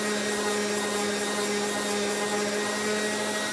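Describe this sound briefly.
Handheld power sander with a small disc running steadily with a high whine as it sands a cricket bat's wooden handle.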